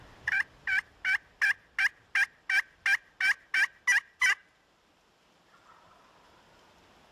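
A long series of about thirteen loud hen-turkey yelps, evenly spaced at about three a second, each note breaking downward in pitch; the series stops about four seconds in.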